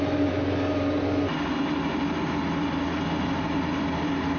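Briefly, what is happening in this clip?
Kioti RX7320 tractor's diesel engine running steadily under load while pulling a tillage implement. Heard close up from beside the front wheel.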